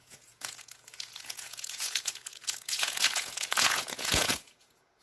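Foil wrapper of a Leaf Draft football card pack crinkling as it is handled and torn open. The crackling builds over about four seconds, is loudest in the second half, and stops abruptly near the end.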